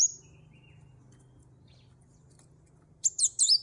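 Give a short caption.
Cinereous tit (gelatik batu) singing.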